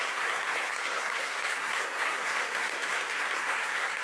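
Banquet audience applauding steadily, many hands clapping at once.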